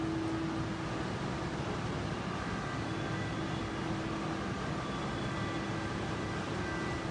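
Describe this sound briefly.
Steady running noise of factory machinery, with one constant mid-pitched drone over a broad hum.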